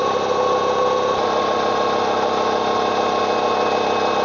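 Milling head of a planer mill cutting a long steel rail with a carbide cutter: a steady machining drone with a high whine. The tone shifts slightly about one and a half seconds in.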